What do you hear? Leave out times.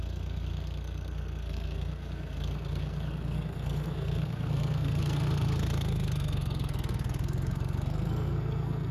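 A John Deere tractor's diesel engine runs steadily under load while pulling a tine cultivator through the soil.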